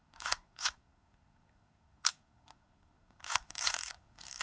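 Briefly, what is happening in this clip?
Vintage film camera being operated over and over: a sharp shutter click.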